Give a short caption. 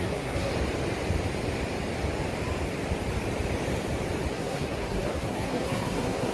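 Ocean surf breaking and washing over the shore and rocks in a steady wash of noise, with wind rumbling on the microphone.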